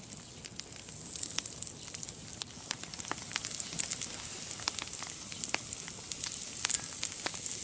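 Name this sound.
frying sausage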